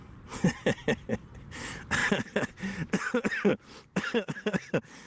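A man laughing and coughing in a run of short, irregular bursts.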